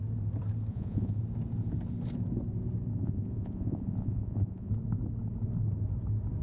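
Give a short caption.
A moving car heard from inside the cabin: steady low road and engine rumble.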